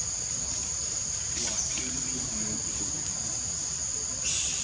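Steady high-pitched drone of insects in forest, with a brief rustle near the end.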